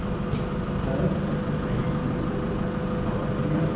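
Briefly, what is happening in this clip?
Tractor engine idling steadily.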